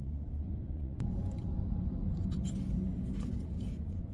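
Steady low road and engine rumble inside a moving car's cabin, with a sharp click about a second in and a few light ticks and rattles in the second half.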